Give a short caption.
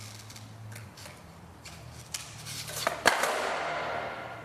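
Skateboard on concrete: a few clicks and knocks of the board.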